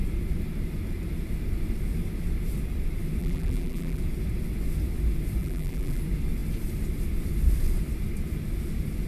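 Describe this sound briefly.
Cabin noise inside a Boeing 737-800 taxiing after landing: a steady low rumble from the engines at low power and the airframe rolling over the taxiway.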